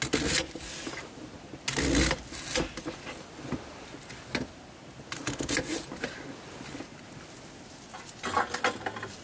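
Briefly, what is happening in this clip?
Close-up handling noises.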